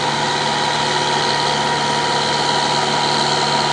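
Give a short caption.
Kubota tractor's diesel engine running steadily under load while dragging a land-leveling blade across dry soil.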